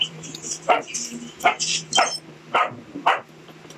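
A dog barking: about five short barks, a little over half a second apart.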